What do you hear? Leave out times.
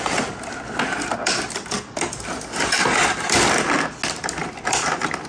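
Cardboard box and plastic toy packaging being handled and opened: a run of separate clicks, knocks, crackles and tearing.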